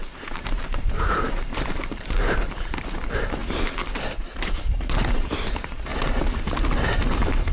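A mountain bike rolling fast down a rough dirt trail: a steady low rumble of tyres over the ground, broken by frequent irregular knocks and clatters as the bike hits rocks and roots.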